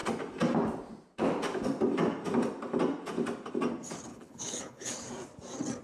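Sharp steel jack plane shaving down a European beech plank on a workbench. The blade takes a quick series of rasping cutting strokes, with a brief pause about a second in.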